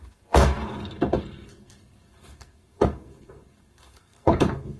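Claw hammer knocking on a hardboard-backed door panel lying on a wooden workbench: four hard knocks, the first the loudest, about a second in.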